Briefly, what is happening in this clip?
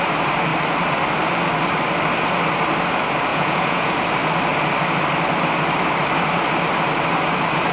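Steady rushing spray of a fire hose stream played onto a burning tree, with the fire engine's pump running as a low hum underneath.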